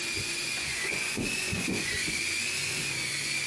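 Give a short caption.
E-flite Blade mCX coaxial micro RC helicopter flying: a steady high-pitched whine from its small electric motors and counter-rotating rotors, wavering slightly in pitch as the throttle changes.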